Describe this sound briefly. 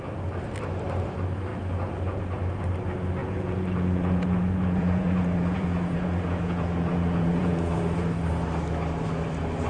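SP&S 700, a 4-8-4 steam locomotive, approaching under steam.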